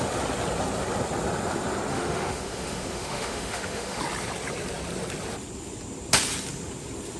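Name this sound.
water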